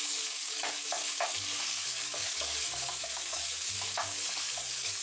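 Crumbled fresh sausage sizzling in hot olive oil in a nonstick frying pan, with a steady hiss. A wooden spoon breaks up the meat, scraping and tapping against the pan a few times.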